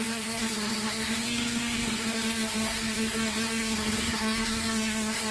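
Small drone's electric motors and propellers humming steadily, heard close up from its own onboard camera, the pitch wavering slightly as it manoeuvres.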